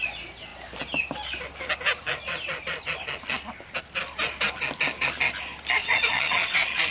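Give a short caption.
Farmyard poultry calling: a busy, continuous run of short repeated calls.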